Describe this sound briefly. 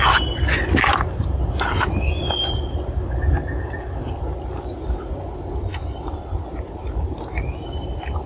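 Insects droning steadily at two high pitches, with short high chirps scattered throughout and a few sharp clicks.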